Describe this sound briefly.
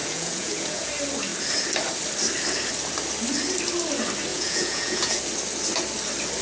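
Hot oil sizzling steadily in a wok as sticks of food shallow-fry, with several sharp clicks of metal tongs against the pan as the pieces are turned.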